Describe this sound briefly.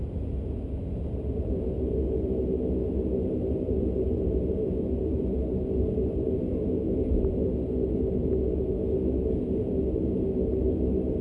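Bombardier Dash 8 Q400's PW150A turboprop engines and propellers running during taxi, heard inside the cabin as a steady drone over a low rumble.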